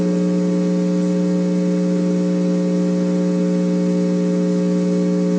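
Steady electrical mains hum in the recording: an unchanging low buzz with a stack of overtones, and no other sound over it.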